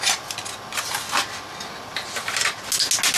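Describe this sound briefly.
Handling noise from a graphics card being turned over in the hands: scattered clicks and taps of its plastic shroud and fins.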